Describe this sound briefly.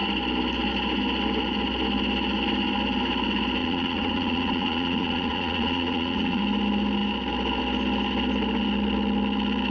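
Milling machine running steadily.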